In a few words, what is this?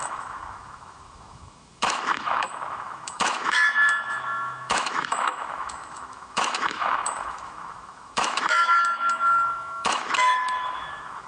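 gunshot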